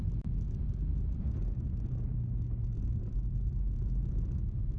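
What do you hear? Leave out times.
Honda ADV160 scooter riding along: its single-cylinder engine runs steadily under a constant low road-and-wind rumble.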